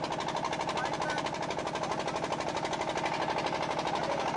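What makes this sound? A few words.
drilling rig engine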